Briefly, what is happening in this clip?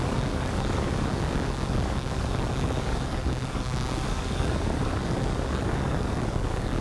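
Yuneec Typhoon G quadcopter's motors and propellers whirring steadily, recorded close up from its onboard camera.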